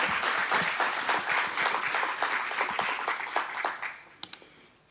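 Audience applauding, dying away about four seconds in, followed by a few faint clicks.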